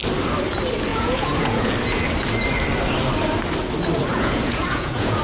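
Small birds chirping, with short, high, falling chirps repeating several times a second, over a low, steady background rumble.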